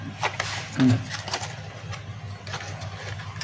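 Small cardboard box being handled and pulled apart by hand: scattered light clicks and card rustling, with one louder knock about a second in.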